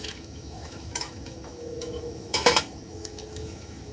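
A spinning reel clicking a few times while a hooked fish is played on the line. The loudest is a quick cluster of clicks a little past halfway.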